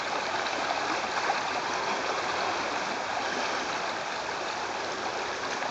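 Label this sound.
river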